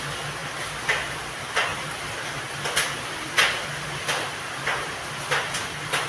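Sharp knocks repeating evenly, about three every two seconds, over a steady low hum.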